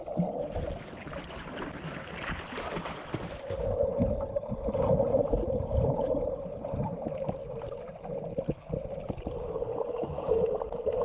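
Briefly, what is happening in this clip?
Muffled underwater water noise, rushing and bubbling as snorkelers swim past the submerged camera.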